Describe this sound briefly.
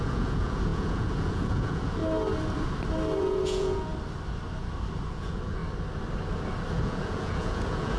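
Steady rumble of an NJ Transit Comet IV commuter train running on the rails, heard from inside the passenger car.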